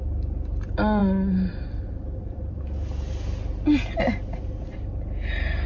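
A short hummed vocal sound about half a second in, then breathy sighs and a few small clicks, over a steady low hum.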